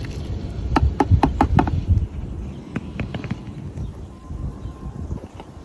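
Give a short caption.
A serving spoon stirring a seafood boil in a pot.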